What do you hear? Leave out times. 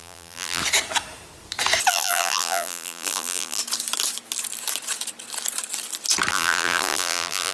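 Plastic packaging sheet and cardboard box crinkling and rustling as they are handled.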